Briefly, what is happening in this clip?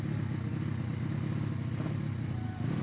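Yamaha Vega ZR's single-cylinder four-stroke engine, fitted with a Mio cylinder at 200cc, running loudly through an open racing exhaust.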